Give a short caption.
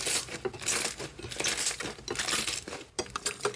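Hands pressing, pulling and squishing a thick, air-filled grey slime, giving dense, irregular crackling and popping clicks.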